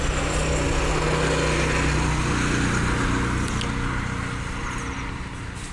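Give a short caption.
Rural outdoor ambience.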